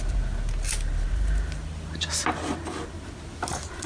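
A few faint, sharp clicks and taps over quiet room tone: an orange-handled craft knife and sticker sheets being picked up and handled on a tabletop. There are three clicks, about a second in, about two and a half seconds in and near the end.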